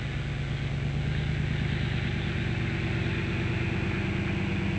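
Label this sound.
engine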